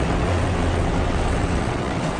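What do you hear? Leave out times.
Heavy tractor-trailer's diesel engine running as it pulls slowly along, over steady road-traffic noise.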